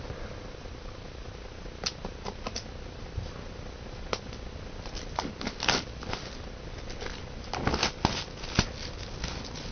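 Shrink-wrapped Blu-ray case being handled and turned over in the hands: irregular clicks and crinkles of plastic, starting about one and a half seconds in and coming in clusters.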